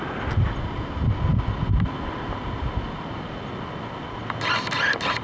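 Camera handling noise during a pan: a few low bumps and a sharp click about one and a half seconds in, then a short rustle near the end.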